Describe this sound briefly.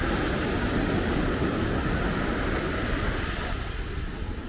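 Steady rushing outdoor background noise, heaviest in the low end, with no distinct events.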